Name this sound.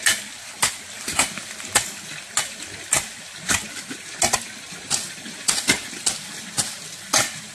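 knocks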